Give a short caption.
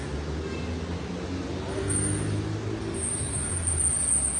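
Street traffic: several cars driving through an intersection, their engine sound swelling and fading as each one passes.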